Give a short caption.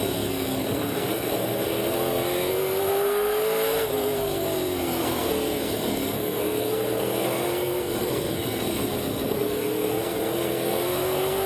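Race car engine heard from inside the cockpit, its pitch climbing under throttle along each straight and dropping off sharply at the lift for the turn.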